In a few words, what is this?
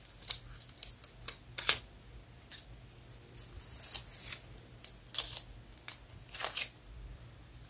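foil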